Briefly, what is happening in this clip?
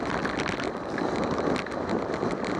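Riding a bicycle on a rain-wet road, heard through a bike-mounted camera: steady wind on the microphone and tyres hissing on the wet pavement, with scattered sharp ticks throughout.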